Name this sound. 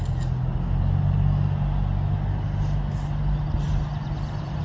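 engine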